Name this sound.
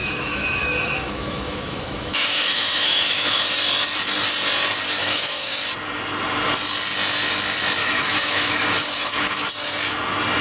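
sanding wheel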